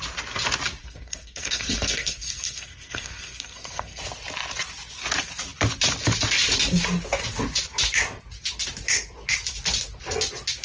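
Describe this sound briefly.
Sheets of paper and cardstock being handled and shuffled on a craft table: intermittent rustling, sliding and soft taps.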